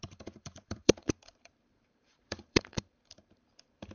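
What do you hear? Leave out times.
Typing on a computer keyboard.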